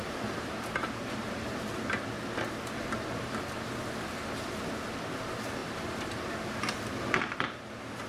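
Steady low machine hum under scattered light clinks and taps of plates and utensils as roast goose is pulled apart by hand. A louder clatter of a few clicks comes near the end.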